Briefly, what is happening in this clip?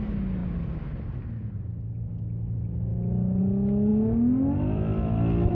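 Infiniti G35 Coupe's 3.5-litre VQ35DE V6 on hard acceleration, heard from inside the cabin, breathing through an aftermarket NWP 75 mm throttle body and Motordyne exhaust. The engine note climbs in pitch through the revs several times, dropping sharply at each gear change.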